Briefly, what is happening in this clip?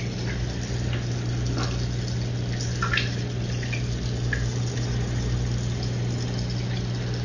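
Steady low hum of the quarantine aquarium's running equipment.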